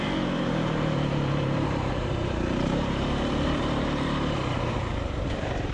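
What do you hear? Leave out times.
Dirt bike engine being ridden, revving up and falling back again and again as the throttle opens and closes.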